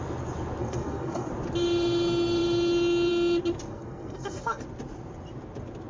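A car horn blares one steady note for about two seconds, starting about one and a half seconds in, over the road and tyre noise of a moving car heard from inside the cabin.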